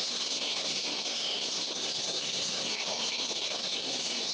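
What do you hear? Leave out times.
Many caged songbirds, finches among them, chirping and singing all at once: a dense, unbroken chatter of short high calls over a low hall murmur.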